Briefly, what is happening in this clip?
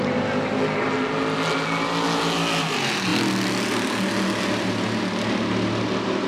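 6200cc stock race car's V8 exhaust at racing speed.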